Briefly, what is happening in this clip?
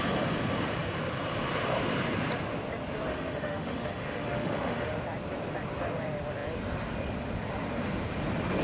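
Twin-engine Airbus jet airliner at takeoff power.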